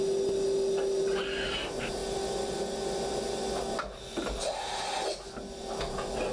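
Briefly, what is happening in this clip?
CNC machining center running.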